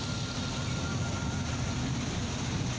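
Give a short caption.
Steady road and engine noise heard from inside a moving vehicle.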